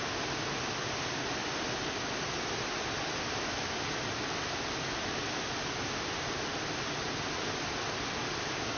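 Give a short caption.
A large waterfall pouring into its plunge pool: a steady, even rush of falling water that does not change.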